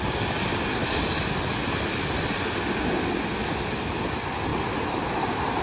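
Rough sea surf breaking and washing up a sandy beach as foam ahead of a storm: a steady low rumble with hiss on top.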